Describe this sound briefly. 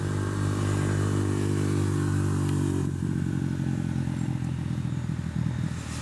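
Central Romana diesel locomotive engine running steadily, a loud low hum at a fixed pitch.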